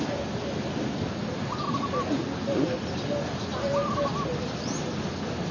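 A bird calling repeatedly, a short phrase of a few notes about every two seconds, over a steady background hiss, with fainter short chirps and calls besides.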